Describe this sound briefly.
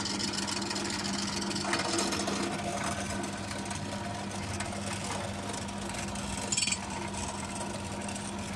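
Drill press motor running steadily with its hollow core bit clear of the glass, with a few light handling knocks.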